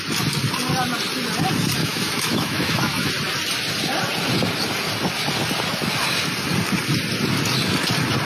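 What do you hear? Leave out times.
Wind buffeting the microphone of a phone filmed from a moving road bike riding in a group.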